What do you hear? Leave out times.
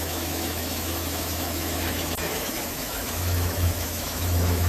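Swiss-type CNC lathe running with cutting coolant spraying and splashing over the tools and workpiece, over a low motor hum.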